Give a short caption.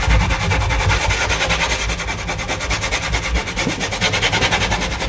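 A cloth wiping oil finish onto a wooden box: continuous rubbing of cloth on wood.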